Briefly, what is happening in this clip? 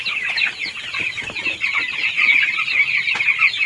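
A flock of young broiler chickens peeping continuously, many high-pitched calls overlapping.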